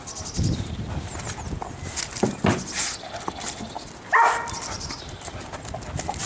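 Spaniel search dog sniffing and scrabbling among loose bricks, with a run of quick snuffles and light clicks of claws on stone. One short, sharp yelp about four and a half seconds in is the loudest sound.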